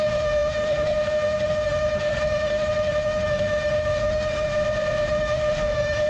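GepRC MOZ-7 seven-inch long-range FPV drone's motors and propellers whining at a steady pitch while it cruises at constant throttle, with a low rumble of wind on the onboard microphone.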